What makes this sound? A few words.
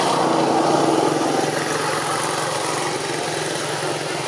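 engine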